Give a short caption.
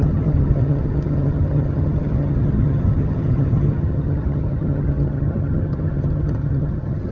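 Wind buffeting a motorcycle-mounted microphone, with a Kawasaki ZX-6R's inline-four engine running at road speed underneath.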